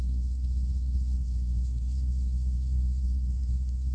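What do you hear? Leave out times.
A car engine idling steadily, with a deep, even exhaust note.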